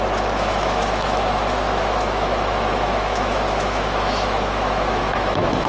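Steady background hum and hiss with no distinct event, and a couple of short faint knocks just before the end.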